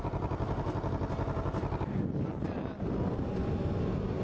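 Sport motorcycle engine running close to the microphone with a rapid pulsing beat. About two to three seconds in it gives way to a steadier engine note with wind noise as the bike rides along.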